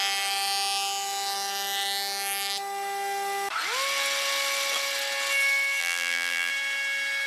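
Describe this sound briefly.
Industrial jointer and thickness planer running with a steady high whine.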